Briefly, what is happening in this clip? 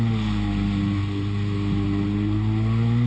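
Yamaha Wave Blaster 701 jet ski's two-stroke twin engine running hard at a steady high pitch.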